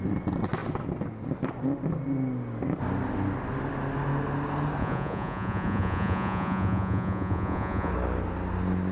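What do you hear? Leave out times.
Cars driving past one after another, engines revving up and easing off.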